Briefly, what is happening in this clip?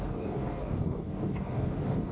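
BMW R1250GS boxer-twin motorcycle engine running steadily while riding a dirt track, with wind and road noise on the microphone.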